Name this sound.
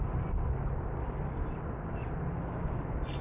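diesel locomotive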